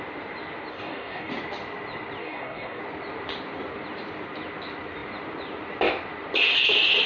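A single thump about five and a half seconds in, a ball hitting the tiled floor, followed soon after by a loud high-pitched sound lasting about a second, over a steady background hiss.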